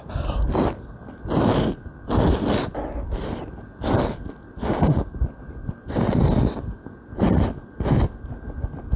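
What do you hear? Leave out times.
A person slurping noodles from a bowl of soup with chopsticks.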